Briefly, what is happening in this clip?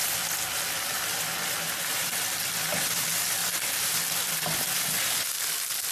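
Chopped mushroom filling frying in oil in a pan, sizzling steadily.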